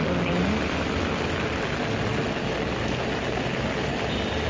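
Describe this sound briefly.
Heavy rain falling steadily on a wet street, with the engine of a large coach idling close by.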